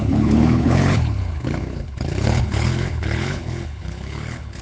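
ATV engine revving hard under load on a steep dirt climb. The revs surge and drop again and again, about twice a second in the second half.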